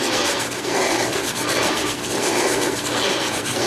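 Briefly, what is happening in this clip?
Soft rubbing and swishing as a cleaning cloth is wiped over a compact camera body in repeated strokes, with a few small handling clicks.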